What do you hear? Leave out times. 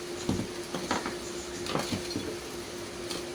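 Metal hand tools knocking and clinking against each other and the table as they are handled, about half a dozen separate knocks, over a steady low hum.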